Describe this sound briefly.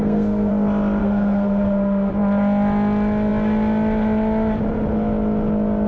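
Honda S2000's four-cylinder VTEC engine, through an aftermarket Varex exhaust, pulling at a steady note while cruising at highway speed, heard from inside the cabin over tyre and wind noise.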